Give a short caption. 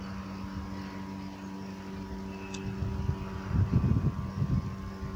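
Strong wind gusting against the microphone in low rumbles, over a steady machine hum of several even tones like a motor or engine running.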